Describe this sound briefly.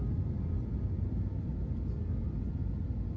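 Steady low rumble of jet engines and rushing air inside an Airbus airliner's cabin in flight, with a faint steady hum.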